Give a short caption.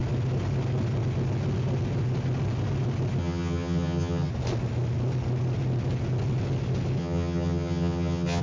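Drag race car engine idling loudly and steadily, heard from inside the cockpit.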